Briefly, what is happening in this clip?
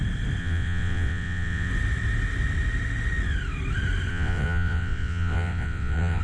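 Triumph three-cylinder motorcycle engine running at low road speed, heard from the rider's camera with a steady low rumble.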